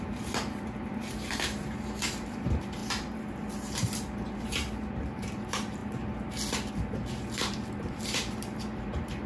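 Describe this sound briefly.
Elephant ear leaf stalks being peeled by hand.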